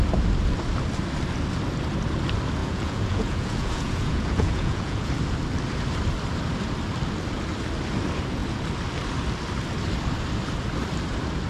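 Wind noise on the microphone over the steady wash of sea waves on the rocks.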